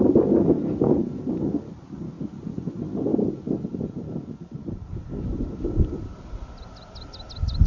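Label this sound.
wind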